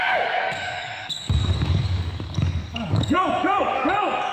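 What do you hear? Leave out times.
A basketball bouncing during a half-court street basketball game, with repeated sharp knocks throughout and players shouting.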